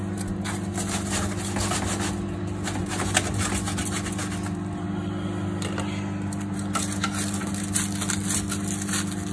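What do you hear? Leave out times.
Knife cutting through a flaky puff-pastry crust on a foil-lined baking tray: scattered small crackles and scrapes of pastry and foil, over a steady low hum.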